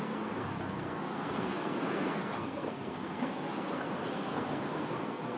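Small waves washing onto a sandy shore: a steady rush of surf. A faint low hum fades out about half a second in.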